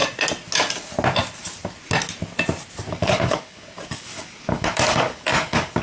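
Cast-iron 1/2-inch pipe clamp head clicking and clanking, its stamped steel clutch plates rattling, as it is fitted onto a steel pipe on a metal bench top. A quick run of clicks comes about four and a half seconds in.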